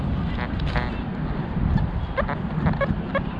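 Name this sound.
metal detector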